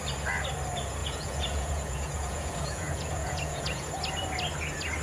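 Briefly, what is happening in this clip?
A chorus of wild birds calling: short low calls repeated over and over, bursts of quick chattering notes, and now and then a high falling whistle.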